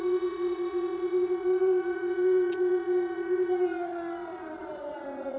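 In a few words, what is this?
air raid siren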